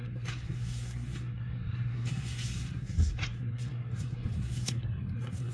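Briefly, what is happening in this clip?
Paper rustling in a few short bursts as a printed instruction booklet is handled.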